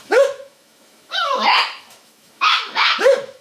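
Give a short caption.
Siberian husky puppy play-barking at another dog to get it to play: about a dozen short, high barks, singly or in quick runs of two or three, each dropping in pitch.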